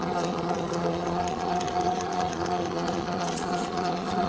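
Electric motor and gears of an RC rock crawler whining steadily at crawling speed as it climbs a rock crevice.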